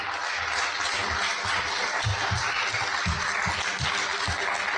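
An audience applauding: dense, steady clapping from a hall full of people, with scattered low thuds beneath it.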